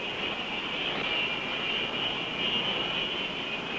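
Jet fighter's engine running steadily at taxi power: a high whine over a broad rush.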